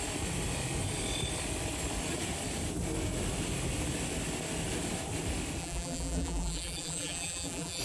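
Bench grinder running with a wire wheel, scrubbing rust off the threaded screw and frame of an old Record No. 6 G clamp: a steady motor hum under the hiss of wire on metal, with a few louder scratchy bursts near the end as the wheel bites the frame edge.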